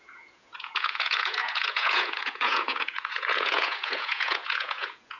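Foil wrapper of a Parkhurst hockey card pack crinkling as it is handled and torn open, a dense crackle that starts about half a second in and stops about four and a half seconds in.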